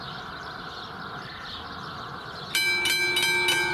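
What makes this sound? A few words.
crossing bell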